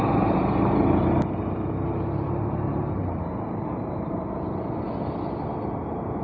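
Motorcycle engine running as the bike rides along and gathers speed. About a second in, a click comes and the sound drops to a quieter, steadier rush.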